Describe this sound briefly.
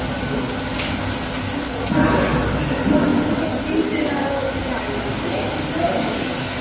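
Indistinct voices of people talking in the background over a steady hiss, with a few brief knocks.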